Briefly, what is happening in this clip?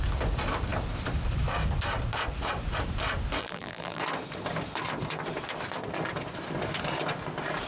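Hands fitting painted plastic trim onto a pickup's bed rail with bolts, washers and plastic push clips: a quick run of small clicks, taps and rattles of hardware and plastic.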